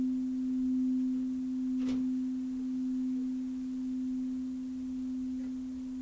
Fontaine Simon (Eure et Loir)
Église Notre Dame
17h- Tintement